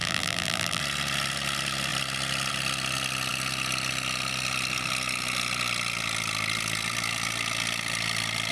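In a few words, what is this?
tractor engine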